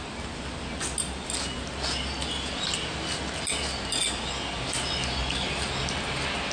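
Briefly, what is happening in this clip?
Metal fork clinking against a plate while eating: a string of short, light clicks scattered irregularly.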